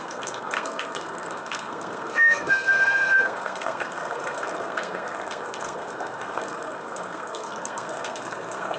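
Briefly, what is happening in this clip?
Human whistling: a wavering note that swoops up and falls back.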